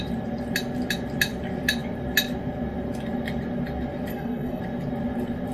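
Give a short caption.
A cat licking and eating food off a wooden spoon.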